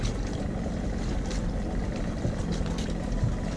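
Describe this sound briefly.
Johnson outboard motor idling steadily, with scattered clicks and knocks over it.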